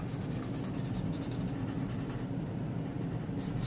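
A paper blending stump (tortillon) rubbed along pencil lines on drawing paper: a quick run of short scratchy strokes over a steady low hum.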